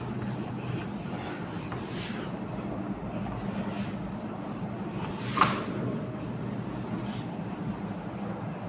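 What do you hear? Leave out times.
Whiteboard eraser rubbing across a whiteboard in repeated back-and-forth strokes, wiping off marker writing; faint.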